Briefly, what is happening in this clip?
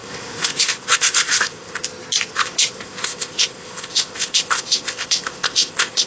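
Small brass lock key pins being picked through and dropped into a plastic compartment organiser box.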